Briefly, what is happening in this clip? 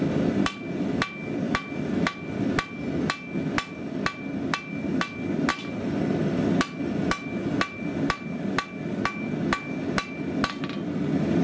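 Hand-hammer blows on red-hot 5160 steel against an anvil, in a steady rhythm, each with a short metallic ring, as the tang of a sword blade is drawn out.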